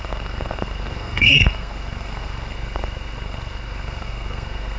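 Referee's whistle: one short, shrill blast about one and a half seconds in, calling a foul. Under it a steady low hum and hiss.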